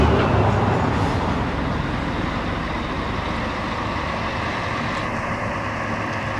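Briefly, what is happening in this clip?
Scania K400 coach's rear-mounted diesel engine pulling away and driving past.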